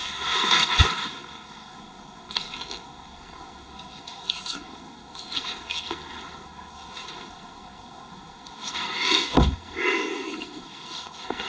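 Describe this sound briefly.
Axes being handled at a wooden chopping block.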